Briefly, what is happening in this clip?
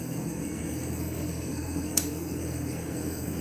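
A steady low mechanical hum made of several constant tones.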